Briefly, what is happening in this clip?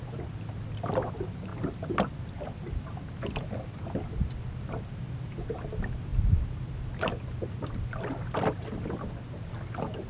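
Small waves slapping and knocking against the aluminum hull of a fishing boat, in short irregular splashes, over a steady low hum.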